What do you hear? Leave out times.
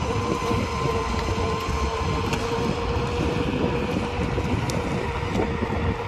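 Longboard wheels rolling over an asphalt path: a continuous rolling rumble with a steady hum, and a few faint ticks from the surface.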